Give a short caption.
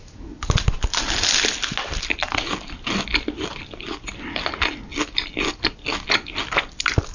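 Biting into and chewing a pink-glazed Simpson cronut, recorded up close: the flaky laminated pastry crackles and crunches, with wet chewing in between.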